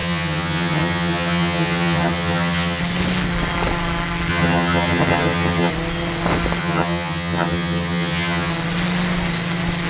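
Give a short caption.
Quadcopter's electric motors and propellers whining steadily as it flies, the pitch wavering slightly as it manoeuvres, with a few brief low rumbles of wind on the microphone.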